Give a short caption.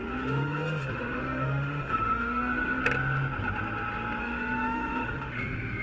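Mitsubishi Lancer Evolution X rally car's turbocharged four-cylinder engine, heard from inside the cabin, driven hard with repeated rises in pitch that drop back at each gear change. Steady road and tyre noise runs underneath, with scattered sharp ticks.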